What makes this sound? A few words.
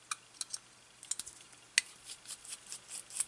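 screwdriver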